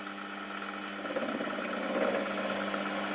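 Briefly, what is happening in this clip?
Small metal lathe running at 1000 RPM with a steady motor-and-gear hum and whine while the tool faces off a one-inch slug of home-cast aluminium.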